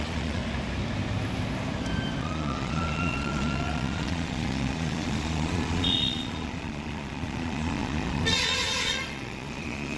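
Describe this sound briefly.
Heavy Volvo truck's diesel engine running steadily as it crawls past with an oversized load.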